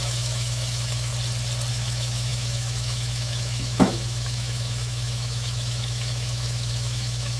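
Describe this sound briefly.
Chicken thighs sizzling as they brown in hot oil in a pot: a steady frying hiss over a steady low hum.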